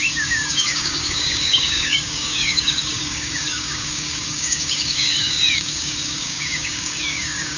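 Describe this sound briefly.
Several wild birds calling.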